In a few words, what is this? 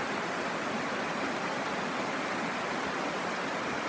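stream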